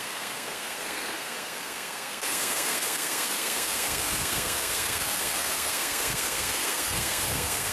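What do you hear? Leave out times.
Steady rushing of water from a partly frozen mountain waterfall, with low gusts of wind buffeting the microphone.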